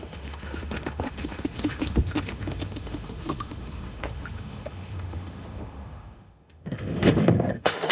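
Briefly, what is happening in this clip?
Soda being poured from two plastic bottles into a large glass carboy, a steady running pour. After a cut, glass jars and bottles clink and clatter as they roll down stone-slab steps, with repeated sharp impacts and glass breaking.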